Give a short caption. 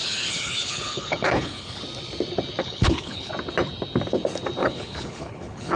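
Scattered knocks, clicks and thumps of gear and lines being handled on a boat's deck.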